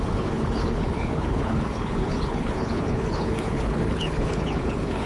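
Lakeshore ambience: a steady low rumble with a faint steady hum, and a few faint, short, high bird peeps scattered through.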